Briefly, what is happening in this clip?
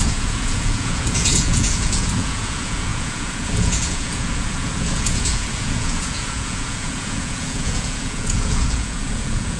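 City bus driving on a wet road, heard from inside: a steady low rumble of engine and tyres under the hiss of rain and road spray.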